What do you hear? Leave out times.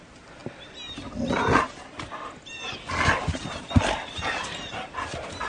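Two dogs playing rough in the snow.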